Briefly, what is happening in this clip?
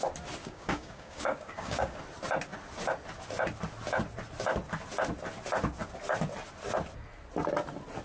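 Knife slicing a cucumber on a wooden cutting board.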